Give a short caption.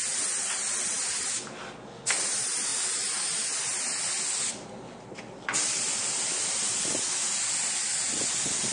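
Iwata gravity-feed spray gun hissing steadily as compressed air atomises primer, the trigger let go briefly a few times.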